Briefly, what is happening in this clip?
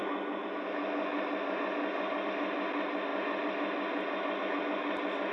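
An LGB G-scale SD40 model locomotive's DCC sound decoder playing a steady diesel engine sound through the model's small onboard speaker, thin with no deep bass, as the model runs along the track.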